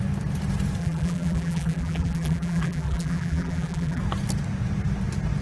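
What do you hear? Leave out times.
Steady low rumble of an airliner cabin inside a Boeing 787-9, with scattered sharp clicks and knocks of things being handled close by.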